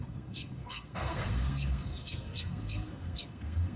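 Barn swallow chirping: a string of short, high chirps, most of them in the second half, with a brief rush of noise a little over a second in.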